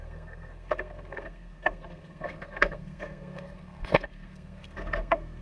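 Motorcycle engine running low and steady at idle, with scattered irregular sharp clicks and taps, the loudest about halfway through.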